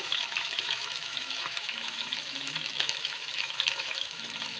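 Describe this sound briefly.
Whole masala-coated stuffed chicken shallow-frying in hot coconut oil in a pan: a steady sizzle dense with small crackles and pops.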